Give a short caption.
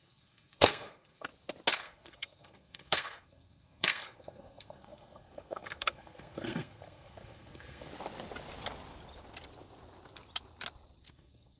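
A steady high insect drone.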